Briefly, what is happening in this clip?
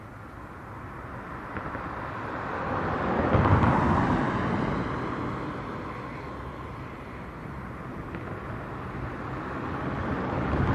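Road traffic: several cars passing close by one after another, each one swelling up and fading away.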